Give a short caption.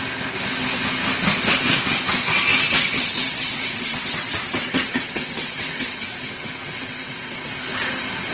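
Freight train of open gondola wagons rolling past close by, a steady rumble with wheels clattering over rail joints. With the train braking, a high hiss of brake shoes on the wheels swells up several times.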